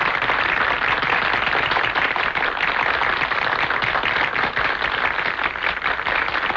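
Audience applauding: a steady clatter of many hands clapping, easing slightly near the end.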